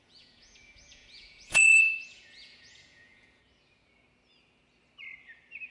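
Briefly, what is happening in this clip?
Birdsong ambience: small birds singing in repeated chirping, twittering phrases, with a few short pauses.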